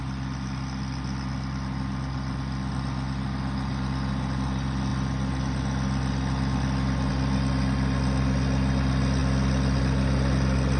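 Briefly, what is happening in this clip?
Compact tractor engine running steadily while powering an air-blast mist sprayer, its large fan blowing with a constant rushing hiss.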